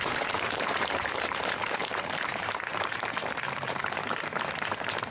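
Crowd applauding: many people clapping at once, starting the moment the speech breaks off.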